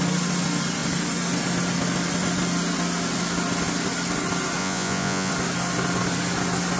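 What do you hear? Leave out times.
Wood-Mizer LT40 bandsaw mill's Honda gas engine running steadily.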